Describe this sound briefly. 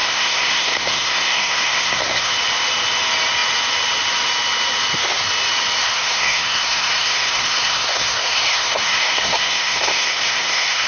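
Dremel rotary tool with a small cutting bit running at high speed, cutting a groove through the cured fiberglass and resin of a surfboard, with a vacuum running alongside.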